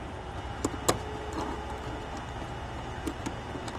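A few faint, sharp clicks of small screws, nuts and a screwdriver being handled while a screw is driven into the case plate, the loudest a little over half a second in, over a steady low hum.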